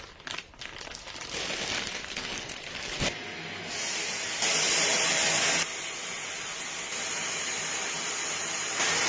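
Plastic vacuum storage bag rustling as a clip is slid along its zip seal, ending in a sharp click a little over three seconds in. Then a vacuum cleaner nozzle held on the bag's valve sucks the air out with a steady hiss, louder for about a second around the five-second mark and again near the end.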